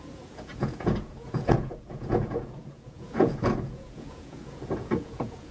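Irregular clunks and knocks as the bonnet of a Mitsubishi Lancer Evolution VI rally car is unlatched and lifted, heard from inside the cabin.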